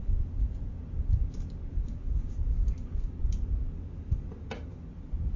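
Scattered small clicks and rattles of wiring and fittings being handled and pushed into place at an engine-bay firewall, over a steady low rumble.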